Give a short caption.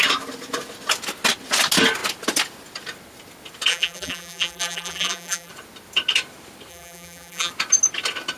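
Irregular metallic clicks, taps and clanks of steel pipe fittings being handled and set in a bench vise.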